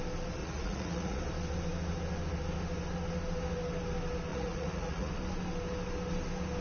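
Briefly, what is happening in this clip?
Steady engine and road noise heard from the driver's cabin of a non-AC sleeper bus running at speed on the expressway.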